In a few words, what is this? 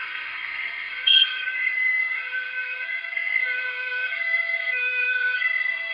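siren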